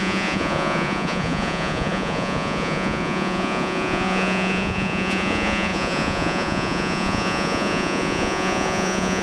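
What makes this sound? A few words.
race car engine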